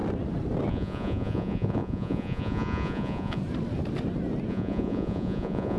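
Wind buffeting the microphone, with distant shouting voices in the background and a brief high tone about halfway through.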